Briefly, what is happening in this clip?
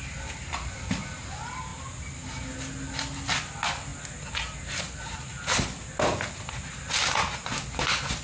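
A large kitchen knife cutting through a raw pumpkin, the blade cracking through the hard rind and knocking on a wooden cutting board.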